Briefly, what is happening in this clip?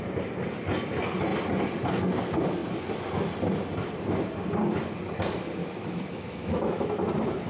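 Vintage Blackpool single-deck tram running along street track, its steel wheels knocking and clicking irregularly over rail joints and pointwork.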